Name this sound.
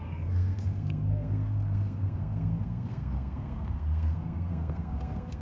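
car engine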